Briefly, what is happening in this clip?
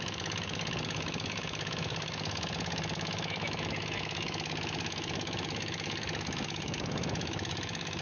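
Fishing boat's engine running steadily: a constant low drone.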